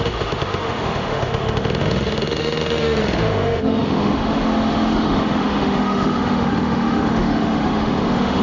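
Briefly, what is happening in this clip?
Dirt bike engine running on the move.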